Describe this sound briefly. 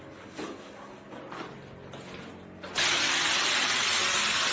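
Air-powered hopper mortar spray gun spraying mortar onto a wall.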